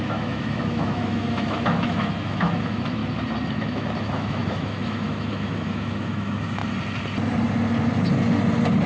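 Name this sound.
construction machinery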